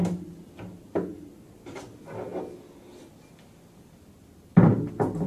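A few knocks and clunks of things being handled on a table, then the loudest, a heavy double thud about four and a half seconds in as a tall square bar of aluminium stock is stood upright on the tabletop.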